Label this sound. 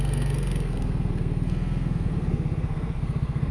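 motorcycle engine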